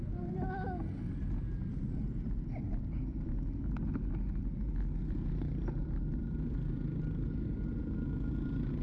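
Wind rushing over the microphone of a GoPro on a moving bicycle, with low rumble from the tyres on the road. A brief voice comes about half a second in, and a faint steady whine runs through the second half.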